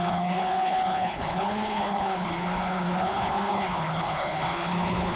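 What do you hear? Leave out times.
Stihl MS 661 C two-stroke chainsaw running at high revs while cutting through firewood logs, its steady engine note dipping briefly under load a few times.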